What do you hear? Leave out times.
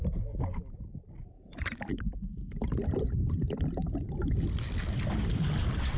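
Muffled underwater sound from a camera held below the surface, with scattered knocks and clicks.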